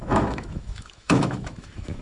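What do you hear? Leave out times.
Irregular thunks and knocks on an aluminium boat's hull and fittings as fishing gear is handled, with low rumbling handling noise between them.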